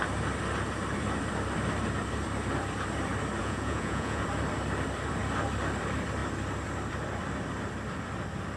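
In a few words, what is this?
engine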